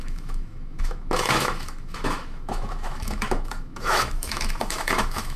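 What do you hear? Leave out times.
Cardboard blaster boxes of hockey cards being torn open and the wrapped card packs pulled out and handled: irregular crinkling, rustling and tearing.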